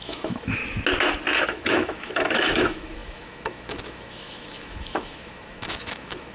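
Small steel screws and a screwdriver clicking and scraping against the Atlas lathe's apron casting as the screws are fitted: a loud cluster of clatter from about half a second in, then a few lighter ticks and a quick run of clicks near the end.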